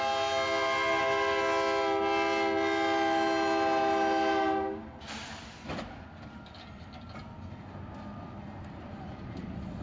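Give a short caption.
Diesel locomotive's multi-tone air horn sounding a long blast, typical of the warning for a road crossing.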